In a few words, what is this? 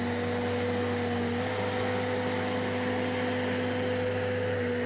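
loader engine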